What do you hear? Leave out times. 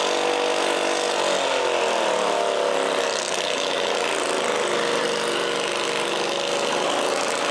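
Stock altered garden tractor engine running hard under load as it pulls a 1000 lb-class weight sled, its pitch sagging and rising again as the load changes.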